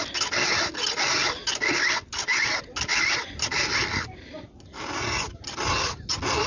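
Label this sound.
chainsaw file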